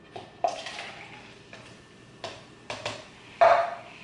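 Plastic cups being handled and set down on a wooden table, with soda being poured into them: a few sharp knocks and clatters, the loudest about three and a half seconds in.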